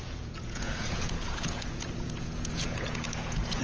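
A steady low engine drone with scattered clicks and wind noise over it, ending with a short burst of voice.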